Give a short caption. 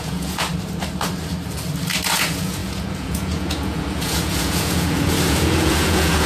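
Black plastic packaging rustling and crinkling as it is torn and unwrapped by hand.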